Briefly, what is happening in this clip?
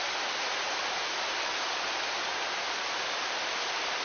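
Japanese garden waterfall: a steady rush of falling water.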